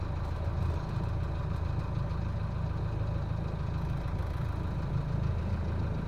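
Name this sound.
boat engine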